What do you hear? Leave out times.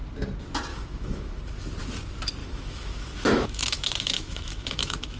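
Rustling plastic, clicks and scrapes as the cut end of a sprinkler pipe is wrapped in a plastic bag and sealed with adhesive tape to keep water from dripping.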